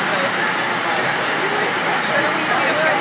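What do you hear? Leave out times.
Busy city street ambience: many people talking at once over steady traffic noise.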